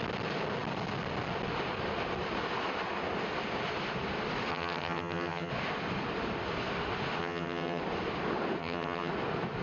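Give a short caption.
Yasur volcano's vent in Strombolian eruption.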